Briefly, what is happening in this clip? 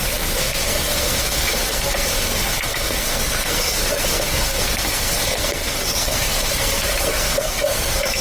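Water heard through an underwater camera.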